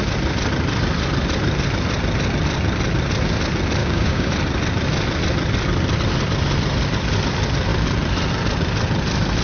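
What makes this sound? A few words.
tractor engine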